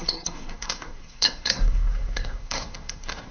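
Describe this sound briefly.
Irregular metal-on-metal clicks and knocks from handling and clamping a tool holder in a metal lathe's quick-change toolpost. The loudest clank.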